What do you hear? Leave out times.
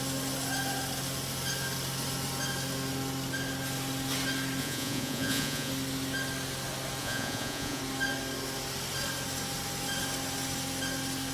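Machinery of a biomass wood briquette production line running steadily: a loud, continuous mechanical hum with several steady tones.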